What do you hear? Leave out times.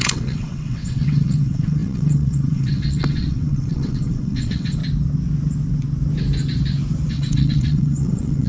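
Frogs calling in a dense swamp chorus: a steady low croaking.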